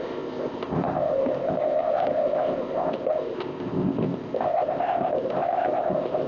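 Turbofan engines of a small business jet taxiing, heard as a steady wavering whine that eases briefly midway, with wind buffeting the microphone.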